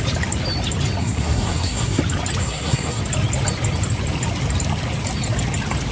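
Irrigation channel water flowing steadily, a constant rushing without breaks.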